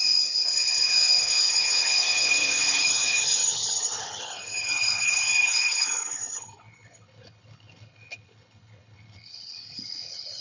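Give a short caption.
Sliding panel table saw cutting a PVC board.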